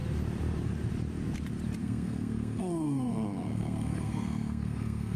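A motorcycle engine running over a steady low rumble, its pitch falling about two and a half seconds in as it slows or passes by.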